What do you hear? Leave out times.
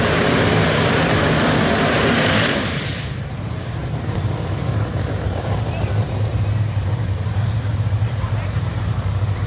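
Drag race car engines.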